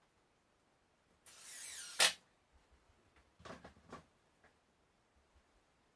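Wooden fireplace mantel slid down onto its French cleat on the wall: a short scraping rub of wood on wood, then one sharp knock as it drops into place about two seconds in. A few softer knocks and rubs follow as it is pushed and settled.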